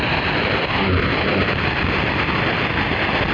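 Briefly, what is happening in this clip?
Shortwave receiver static: a steady hiss of band noise from an Icom IC-718 tuned across channels with no station on them.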